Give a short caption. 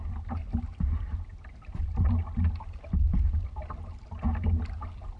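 Kayak paddling on calm water: paddle blades dip and splash at an uneven pace.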